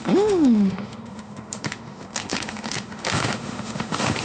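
Plastic snack bag of kettle corn crinkling as it is opened and a hand reaches in among the popcorn, in irregular crackles that thicken past the middle. A short voice sound rising and falling in pitch comes about half a second in.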